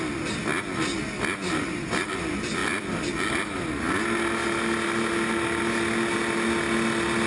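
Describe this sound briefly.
Motocross bike engines revving in a pack.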